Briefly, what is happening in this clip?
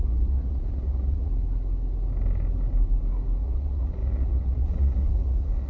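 Low, steady rumble and vibration of a Ford pickup at crawling speed in a slow turn.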